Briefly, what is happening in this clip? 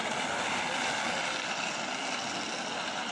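Wheels of a low goitibera (gravity racing cart) rolling fast on asphalt, a steady rolling roar that eases slightly as it runs away down the road.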